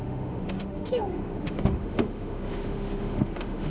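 Car engine idling steadily, with a few sharp knocks around the middle.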